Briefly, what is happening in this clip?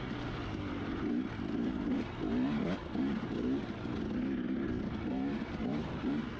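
2018 Husqvarna TX300 two-stroke single-cylinder dirt bike engine under hard riding, revving up and down continually through the throttle and gear changes.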